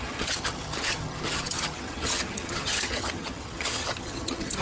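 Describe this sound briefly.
Paper towel rubbing and rustling over a steel locking wrench, wiping off rust-remover residue in a series of short, irregular swishes.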